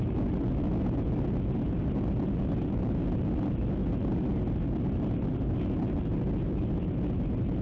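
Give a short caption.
Boeing 757's jet engines at takeoff power during the takeoff roll, heard from inside the cabin: a loud, steady, low noise.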